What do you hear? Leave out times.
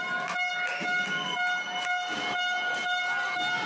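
A steady, unbroken high-pitched horn-like tone over repeated sharp thuds in a sports hall.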